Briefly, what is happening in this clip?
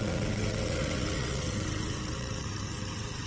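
John Deere Z930M zero-turn mower running at mowing speed, its engine and 60-inch 7-Iron deck cutting grass in a steady drone.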